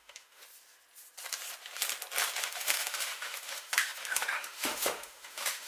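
Newspaper wrapping rustling and crinkling as it is pulled off a potted orchid, starting about one and a half seconds in, with a few light knocks among the crackle.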